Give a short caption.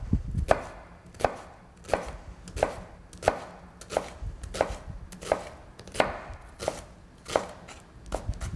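Chef's knife dicing an onion on a plastic cutting board.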